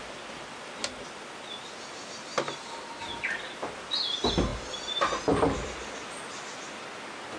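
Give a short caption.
Wooden window sash being handled and lifted out of its wooden frame: a run of wooden knocks and clatters.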